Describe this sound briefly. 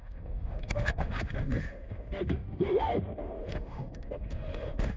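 Water rushing, gurgling and splashing around a hand-held camera as it moves between underwater and the surface, with many irregular knocks and scrapes against the camera.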